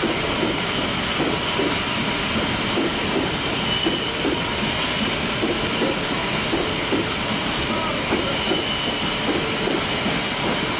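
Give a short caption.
Steam locomotive 46115 Scots Guardsman, an LMS Royal Scot class 4-6-0, standing and hissing steam steadily, with light irregular ticks underneath.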